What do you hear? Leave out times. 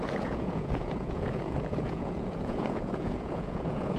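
Skateboard wheels rolling over a rough dirt path: a steady rumble with scattered small clicks and knocks from the uneven ground, along with wind on the microphone.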